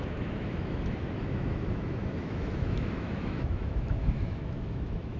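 Steady rushing of fast water below a spillway, mixed with wind buffeting the microphone, with a few faint knocks in the second half.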